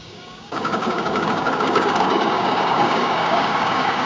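A loud, rapid mechanical clatter cuts in abruptly about a second in and runs on steadily.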